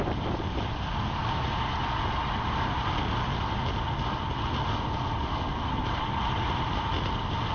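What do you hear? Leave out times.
Steady wind rush and road noise on a bicycle-mounted action camera at racing speed, with a thin steady whine running through it.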